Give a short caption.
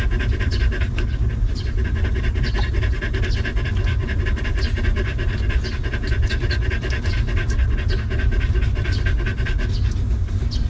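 A nursing mother dog panting in a quick, even rhythm over a steady low rumble.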